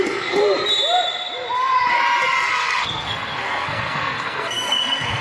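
Girls' voices cheering and calling out, echoing in a large gym. About two and a half seconds in this gives way to quieter hall noise.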